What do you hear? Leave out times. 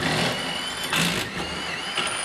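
Cordless impact wrench running in three long bursts.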